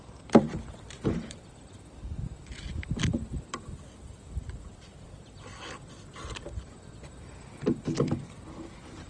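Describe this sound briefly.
Handling noise.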